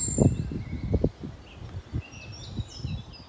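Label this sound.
bird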